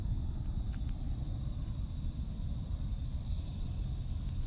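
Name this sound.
insects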